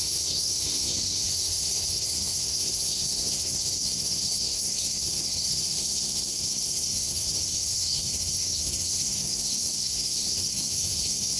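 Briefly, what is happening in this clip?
Cicadas singing in a loud, unbroken high-pitched chorus: robust cicadas (minmin-zemi, Hyalessa maculaticollis) together with large brown cicadas (abura-zemi, Graptopsaltria nigrofuscata), a steady summer drone with no pauses.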